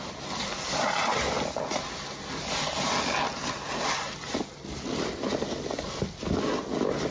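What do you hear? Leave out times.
Perforated car wash sponge full of thick laundry-detergent foam being squeezed and kneaded by hand.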